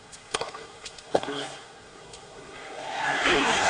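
Tennis ball struck by rackets: two sharp hits under a second apart, the second followed by a short grunt. Near the end crowd noise swells and a commentator starts speaking.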